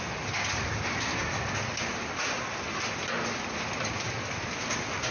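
Volcanic sand-laden rain and small stones falling on a roof: a steady hiss of falling grit with irregular sharp ticks and knocks, the hardest hit about three and a half seconds in.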